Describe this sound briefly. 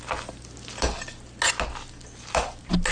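Utensils knocking and scraping as coconut oil is scooped from a plastic jar and stirred through cooked rice in a rice cooker's inner pot: scattered short clicks and knocks, over a steady low hum.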